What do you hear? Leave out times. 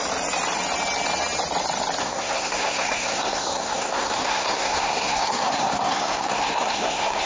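Radio-controlled model truck's small electric motor and gearbox whirring as it drives, with the tyres rattling over rough concrete and gravel.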